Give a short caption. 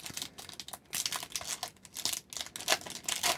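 Foil wrapper of an Upper Deck hockey card pack being torn open and crinkled by hand.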